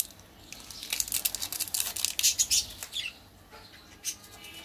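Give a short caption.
Irregular crackling, clicking and rustling as hands handle sweets.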